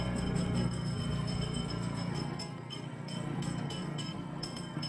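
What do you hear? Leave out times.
Bombardier Global 7500 business jet's two GE Passport turbofans running at taxi power.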